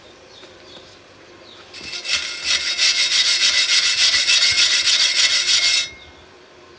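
Hand wire brush scrubbing back and forth over a fresh weld bead joining a steel rod to thin galvanized steel, in quick rhythmic strokes of about six a second. It starts about one and a half seconds in and stops about five and a half seconds in.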